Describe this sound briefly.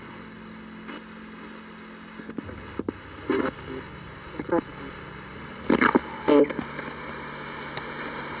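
Spirit box sweeping through radio stations: a steady static hiss.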